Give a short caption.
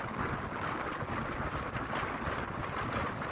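Steady rushing noise of a passenger train running at speed: wheels rolling on the rails with wind noise, unchanging throughout.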